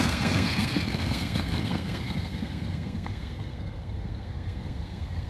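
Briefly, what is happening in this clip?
Snowboard sliding over packed snow.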